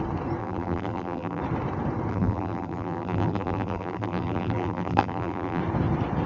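Steady rolling rumble of a bicycle ride: tyres running on the road surface, with a faint steady hum and a single sharp click about five seconds in.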